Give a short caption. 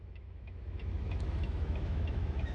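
Semi-truck diesel engine idling, heard from outside next to the truck.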